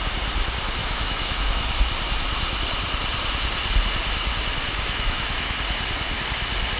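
Steady rushing noise of a rocky creek, with a low rumble on the microphone and two soft bumps about one and a half and three and a half seconds in.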